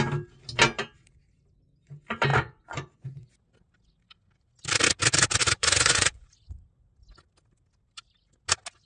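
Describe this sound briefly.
Hands-on work with metal hardware and tools: scattered knocks, clinks and scraping.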